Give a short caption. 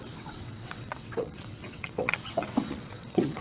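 Water lapping and small splashes against the side of a boat hull, with a few light, irregular knocks.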